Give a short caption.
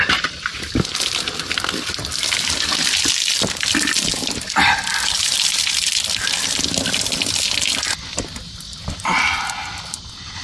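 Water dripping and spattering off a large blue catfish as it is hoisted and held up by hand, with a dense wet crackle of handling.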